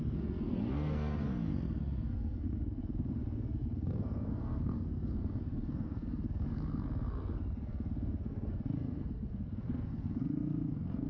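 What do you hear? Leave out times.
Dirt bike engine running under way, its revs rising and falling constantly as the throttle opens and closes on a rough track.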